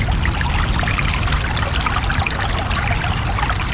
Ahrensfelder Berge, Deutschland - river Wuhle flow
river Wuhle near Ahrensfelder Berge
(SD702, SL502 ORTF)